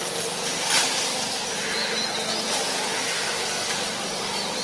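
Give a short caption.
Forest ambience: a steady insect hiss.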